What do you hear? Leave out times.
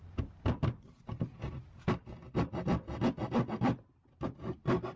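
Narrow drywall (gyproc) jab saw cutting through plywood by hand, one rasping stroke at a time.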